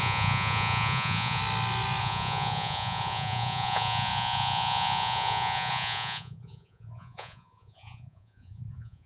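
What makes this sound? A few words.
hair clippers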